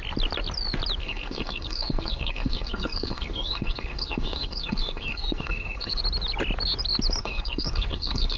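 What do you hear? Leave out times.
Birds singing continuously outdoors, a dense run of quick high chirps and trills, over a low steady rumble with scattered faint clicks.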